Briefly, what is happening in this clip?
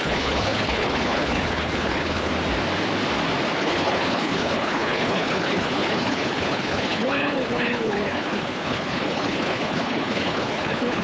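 River water rushing through a narrow limestone gorge, a steady roar of water noise.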